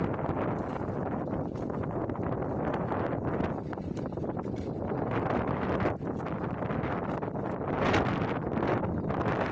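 Wind blowing across the microphone: a loud, steady rumble with gusts, the strongest about seven and a half seconds in.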